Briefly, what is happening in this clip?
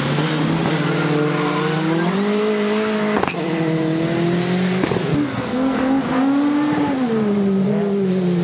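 Rallycross cars' engines revving hard at racing speed, the pitch climbing and dropping again and again with throttle and gear changes as the cars power through corners.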